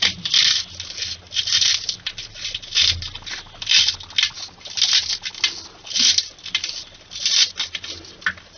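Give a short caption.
Knife cutting through a set slab of jaggery-coated puffed rice.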